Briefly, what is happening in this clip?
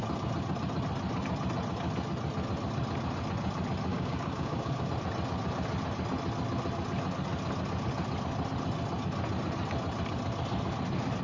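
Small wooden fishing boat's engine running steadily, with an even, unchanging low pulsing.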